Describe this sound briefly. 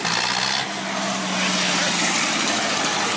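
Tractor engines running steadily as the tractors move off.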